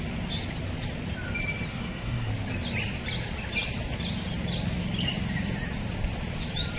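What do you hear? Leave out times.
Wild birds calling and singing: many short chirps, trills and quick whistled sweeps overlapping, over faint steady low outdoor background noise.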